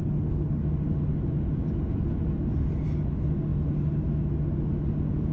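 Boeing 737-900ER's CFM56 jet engines running at idle before takeoff, heard inside the cabin as a steady low drone with a steady hum through it.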